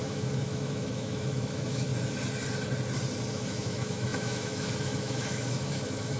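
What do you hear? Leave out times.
Sliced meat sizzling as it fries in a small stainless-steel saucepan on an induction hob, stirred with wooden chopsticks, with a steady hum underneath.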